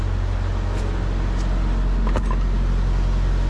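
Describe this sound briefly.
Semi truck's diesel engine idling steadily with a low, even hum.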